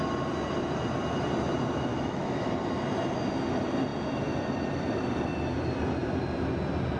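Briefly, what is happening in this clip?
Boeing 737-200's Pratt & Whitney JT8D turbofan engines running at taxi power: a loud steady rumble with a high whine.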